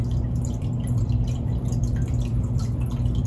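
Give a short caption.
Reef aquarium running: a steady low electrical hum from its equipment, with water dripping and trickling in small irregular ticks.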